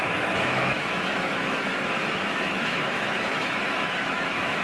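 Food-processing machinery running: a stainless-steel rotating drum and a plastic-flighted conveyor make a steady mechanical noise. A low hum under it drops away about a second in.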